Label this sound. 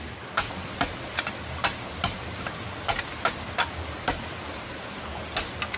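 wood chopping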